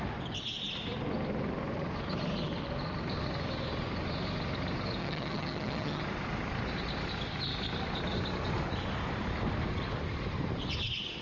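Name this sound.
go-kart engine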